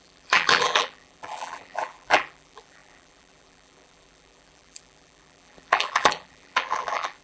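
Metal wristwatch cases clicking and clattering as they are handled, turned over and set down among other watches on a table. It comes in two spells of short clicks and scrapes, one about half a second in and one about five and a half seconds in.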